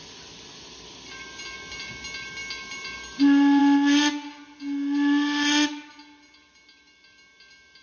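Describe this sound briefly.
Steam whistle of Heisler No. 3, a 1915 wood-burning geared steam locomotive, sounding two long blasts.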